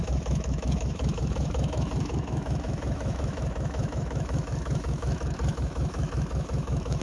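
Fishing boat's engine running steadily, with a rapid, even low chugging.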